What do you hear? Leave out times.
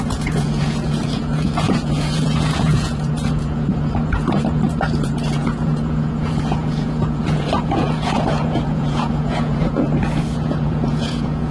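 Scattered clicks and light knocks from things being handled on the table close to the phone, over a steady low hum.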